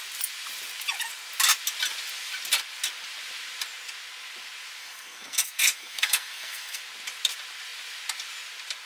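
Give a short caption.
Irregular metallic clinks and taps from handling parts and tools at a pickup truck's bare rear frame, over a steady hiss.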